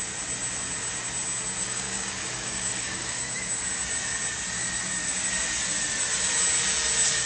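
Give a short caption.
Walkera QR X350 Pro quadcopter's electric motors and propellers buzzing steadily in flight, the whine wavering in pitch as it manoeuvres.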